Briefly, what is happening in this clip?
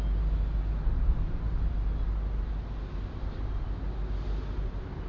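A steady, bass-heavy rumble of engines and traffic noise.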